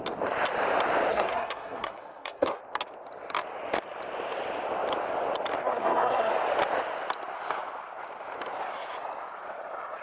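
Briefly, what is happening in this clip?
Small waves breaking and washing up on a sandy beach.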